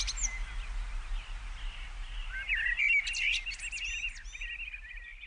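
Small birds chirping and twittering in quick high notes, with a burst at the start and a livelier run from about three seconds in that fades out at the end.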